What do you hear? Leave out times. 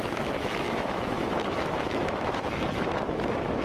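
Engine and pusher propeller of a Ken Brock KB-3 single-seat gyroplane droning as it flies past low.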